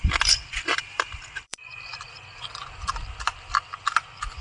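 Broken bottle glass crunching and clicking: a string of short, sharp cracks at uneven intervals, with a brief break a little under one and a half seconds in.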